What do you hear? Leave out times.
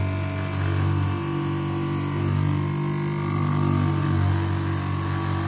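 Semi-automatic optical lens edger running, its grinding wheel shaping an eyeglass lens clamped between the spindles: a steady motor hum with grinding noise that rises and falls in loudness a few times.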